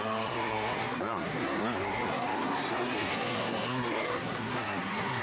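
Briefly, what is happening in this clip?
Several sidecar motocross outfits racing, their engines revving hard and dropping back as they accelerate, jump and corner, the pitch rising and falling continuously with overlapping engines.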